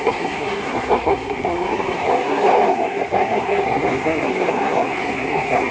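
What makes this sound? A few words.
pressure washer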